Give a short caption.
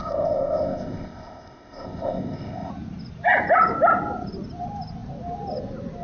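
A dog barking.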